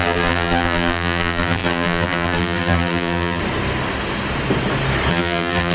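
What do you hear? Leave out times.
Steady low engine-like hum under a hiss.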